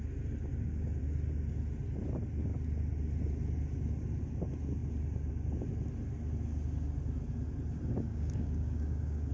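Steady low rumble of a ferry under way, heard from its open deck, with an even hiss over it; it cuts off suddenly near the end.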